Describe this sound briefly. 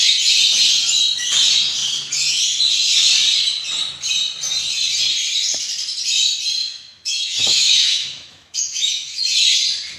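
Caged finches chirping and calling together in a dense, high-pitched chatter that comes in bouts with short lulls between them.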